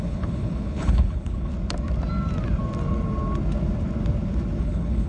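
Cabin noise of a Boeing 737-800 landing: a loud, steady rumble, with a heavy thump about a second in as the main wheels touch down. After it come scattered small rattles and clicks as the ground spoilers rise.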